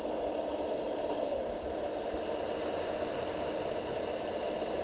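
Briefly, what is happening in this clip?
Scale-model RC Hitachi Zaxis hydraulic excavator working, its hydraulic pump giving a steady whine that wavers slightly in pitch, over a constant background noise. The bucket scrapes and shifts sand as it digs.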